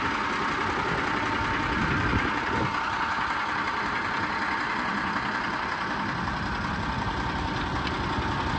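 Foden 6x6 recovery truck's diesel engine idling steadily, with a faint steady whine above the engine note.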